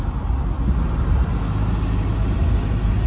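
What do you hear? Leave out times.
Steady engine and road noise inside the cab of a truck driving along a winding road.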